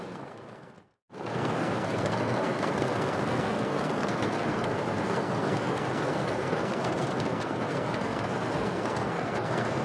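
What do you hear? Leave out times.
Heavy rain drumming steadily on a tin roof, a dense, even hiss of drops.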